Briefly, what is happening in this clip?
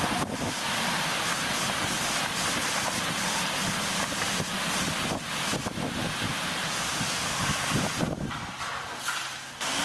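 Strong, gusty wind buffeting the microphone, its rushing noise rising and falling.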